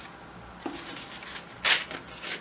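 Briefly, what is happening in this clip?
Crepe paper rustling and crinkling in the hands as petals are stretched and shaped.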